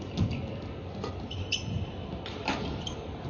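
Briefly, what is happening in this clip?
Badminton rally.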